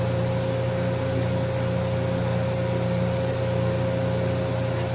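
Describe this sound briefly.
A steady background hum and hiss with a constant mid-pitched tone, unchanging throughout: room or electrical noise, with no distinct events.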